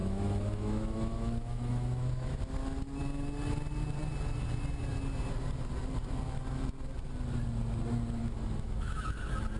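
Mazda RX-8's Renesis two-rotor rotary engine, with an aftermarket HKS exhaust, heard from inside the cabin at racing pace: revs climb, drop back at shifts or lifts, and climb again several times. A brief tyre squeal comes near the end.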